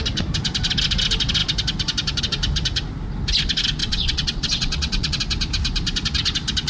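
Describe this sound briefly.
A brown tabby cat meowing.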